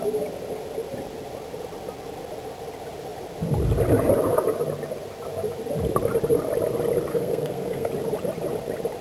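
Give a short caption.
Scuba regulator breathing heard underwater through a camera housing. Several rumbling surges of exhaled bubbles alternate with high whistling hisses of inhaled air through the regulator, over a steady low drone.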